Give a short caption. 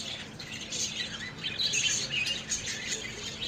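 A flock of budgerigars chirping and chattering continuously, many short high calls overlapping.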